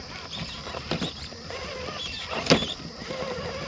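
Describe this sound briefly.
Electric RC rock crawler's motor and gears whining as it climbs over rock, the pitch wavering up and down, with scattered clicks and knocks of tires and chassis on stone.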